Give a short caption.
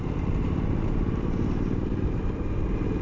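Motorcycle riding at a steady pace on a gravel dirt track: an even low rumble of engine and riding noise.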